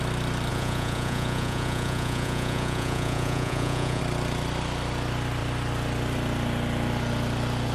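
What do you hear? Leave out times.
Mountfield rotary lawnmower's petrol engine starting.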